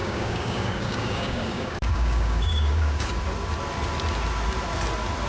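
Hot oil sizzling as chicken pakodas deep-fry in an iron kadhai. About one and a half seconds in, a low engine rumble from road traffic takes over, with a few sharp clicks of a knife against a steel plate.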